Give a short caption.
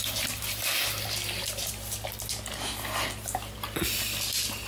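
Basset hound licking out a ceramic food bowl that is nearly empty: irregular wet licks and tongue clicks against the bowl, over a faint steady low hum.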